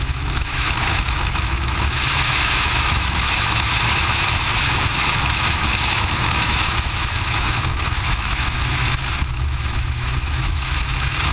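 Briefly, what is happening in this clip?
Mitsubishi Lancer Evo IX rally car driven at speed, heard from a camera mounted on the outside of the body: its turbocharged 2.0-litre four-cylinder engine runs under load under a heavy rush of wind on the microphone. The sound drops away briefly a few times.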